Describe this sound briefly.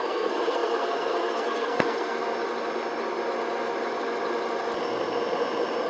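Stand mixer motor on high speed, its paddle beating egg yolks, eggs and sugar: a steady whine that starts at full speed.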